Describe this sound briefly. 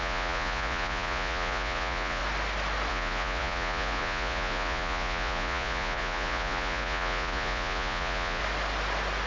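A waterfall pouring down a rock face into a pool, giving a steady, even rushing of water.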